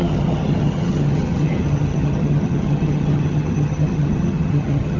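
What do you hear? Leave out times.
Interior of a New York City Subway R142 car running: a steady, loud rumble of the train in motion, with a constant low hum.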